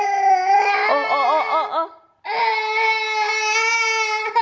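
Toddler crying in two long wails: the first wavers and breaks off about two seconds in, and after a quick breath a second, steady wail runs until just before the end.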